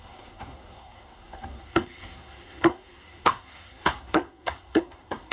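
Heavy meat cleaver chopping through a whole goat carcass on a thick round wooden chopping block. A few faint knocks, then about seven loud, sharp chops from about one and a half seconds in, coming faster toward the end.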